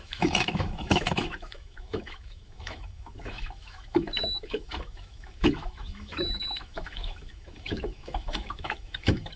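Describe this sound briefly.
Knocks and handling sounds on a small fishing boat.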